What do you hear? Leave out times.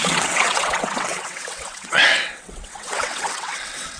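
Small waves lapping and trickling at the shallow lake edge.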